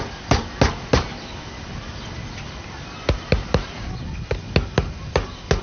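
Hammer driving roofing nails through the flange of a roof turbine's base: sharp separate blows, about six in a run, a pause of about two seconds, then another run of about eight.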